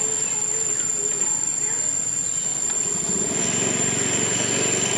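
Steady high-pitched insect drone, with a low hum coming in about three seconds in.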